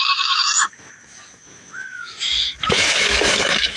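A goat bleats once at the start, a wavering call lasting under a second. From about three seconds in comes a steady rustling of dry feed pellets being stirred or scooped in a plastic bin.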